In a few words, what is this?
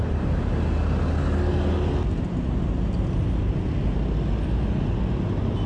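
traffic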